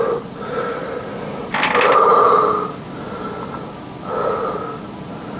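A man breathing hard through his open mouth, a long breath out about every two seconds, as he copes with the burn of a Brain Strain superhot chili pepper. Two sharp clicks come about one and a half seconds in, just before the loudest breath.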